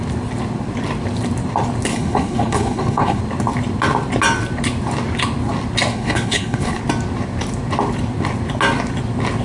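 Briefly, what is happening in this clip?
Close-up eating sounds: chewing and biting of bibimbap, with a spoon and chopsticks clicking and scraping against a stainless steel bowl in scattered short ringing clinks. A low steady hum runs underneath.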